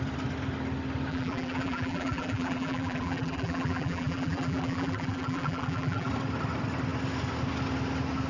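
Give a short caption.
Standing diesel passenger train, its engines running in a steady hum.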